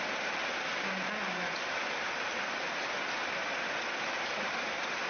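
A steady, even hiss of background noise, with a faint voice heard briefly about half a second in.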